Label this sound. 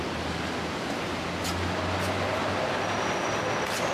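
street ambience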